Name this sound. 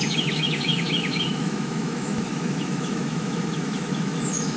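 bird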